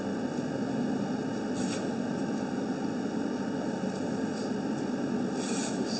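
Steady background room noise with an even hiss and no speech, broken only by two faint brief sounds, about one and a half seconds in and near the end.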